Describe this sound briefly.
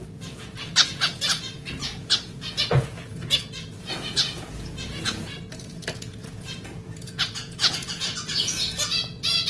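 Zebra finches bathing in a pet water fountain: bursts of rapid wing-fluttering splashes in the water, coming and going several times, with a few dull thumps. A faint steady hum runs underneath.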